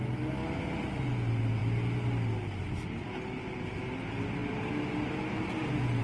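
Hino truck's diesel engine labouring at low speed under a heavy load of marble boulders, its note wavering up and down as the driver works the throttle on the rough track.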